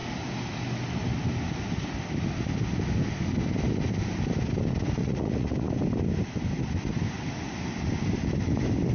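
Wind buffeting the microphone in gusts, strongest from about two and a half seconds in and again near the end, over the wash of breaking ocean surf.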